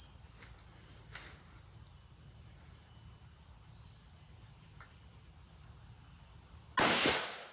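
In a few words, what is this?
rifle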